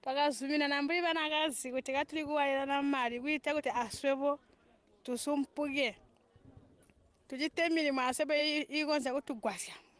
Tema Munkuli is the Secretary of Simatelele Women’s Forum. Tema talks about the duties of the Forum’s 25 members and how they are organising themselves. Among the benefits for the women she mentions that the women are able to afford the school fees for their children and buying livestock such as goats.
a recording by Ottilia Tshuma, Zubo's CBF at Simatelele; from the radio project "Women documenting women stories" with Zubo Trust, a women’s organization in Binga Zimbabwe bringing women together for self-empowerment.
19 July, 11:00